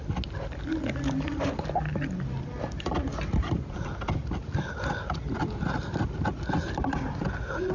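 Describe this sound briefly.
A three-month-old Shiba Inu puppy's teeth gnawing and scraping on the edge of a wooden bowl stand, teething: irregular clicks and scrapes.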